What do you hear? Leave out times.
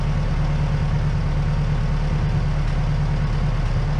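Case tractor's engine idling steadily.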